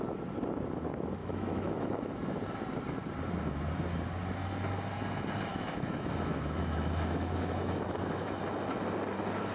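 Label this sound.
truck engine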